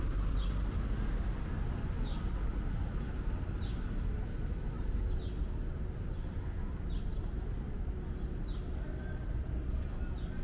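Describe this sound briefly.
Steady rumble of city street traffic.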